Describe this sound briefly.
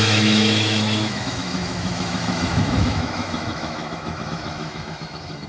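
ATV engine running at a steady speed, loud and even-pitched.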